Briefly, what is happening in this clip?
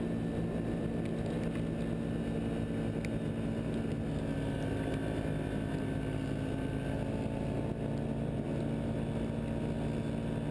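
Engine of a 2012 Can-Am Outlander 1000 XT ATV fitted with tracks, riding through snow.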